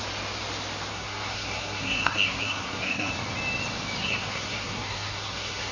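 Steady outdoor rustle in an open grass field, with a few faint, short high calls a little before the middle.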